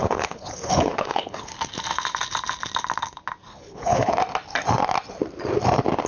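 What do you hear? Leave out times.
Eating small hard candies close to the microphone: crunching, biting and chewing, with stretches of rapid clicking and crackling.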